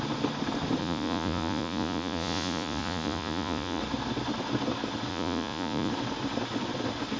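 Soup boiling vigorously in a covered pot, a steady bubbling and seething under the glass lid as steam escapes at its rim.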